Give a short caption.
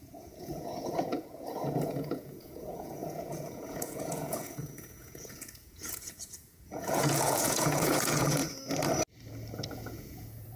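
Axial SCX10 Trail Honcho RC rock crawler working over logs and forest ground: a faint high whine from its electric drivetrain, tires and chassis scraping and crunching on wood, twigs and dirt.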